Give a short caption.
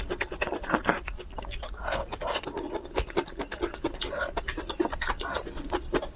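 Close-miked chewing and mouth sounds of eating, with a dense, continuous run of small wet clicks.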